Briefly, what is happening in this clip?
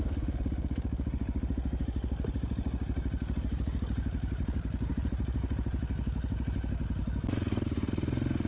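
Enduro dirt bike engine running as the bike is ridden along a dirt trail, heard close up from the handlebars, its pitch wavering with the throttle.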